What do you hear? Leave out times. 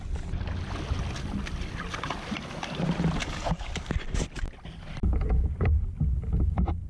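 Wind rumbling on a handheld action camera's microphone, with many scattered clicks and knocks from the camera being handled.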